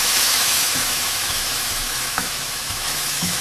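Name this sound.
frying food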